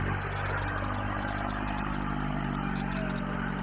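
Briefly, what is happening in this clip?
A heavy vehicle's engine running steadily.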